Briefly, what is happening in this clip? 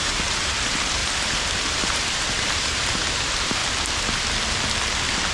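Steady cold rain falling, with scattered drops ticking close by.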